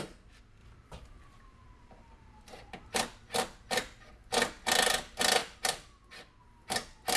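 Cordless power driver run in short bursts, tightening bolts down: two quick bursts at the start, then about ten more in quick succession from about three seconds in. A faint siren wails in the background.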